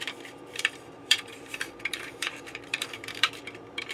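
Hard plastic model-kit parts clicking and tapping against each other as a Bandai 1/1000 Gaiderol-class hull is handled and its pieces fitted together: an irregular run of small, sharp clicks, about a dozen.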